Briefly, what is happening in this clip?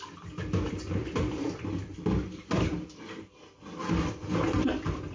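Dishwater sloshing and splashing in a stainless steel sink as a large dinner plate is washed by hand, in irregular bursts with a few sharp knocks.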